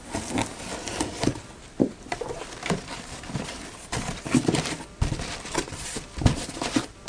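A cardboard shipping box being opened by hand: packing tape slit and cardboard flaps pulled back and handled. It comes as a string of short scrapes, taps and rustles.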